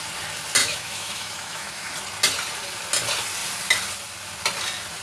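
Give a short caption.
Celery and chicken stir-frying in a stainless steel wok: a steady sizzle.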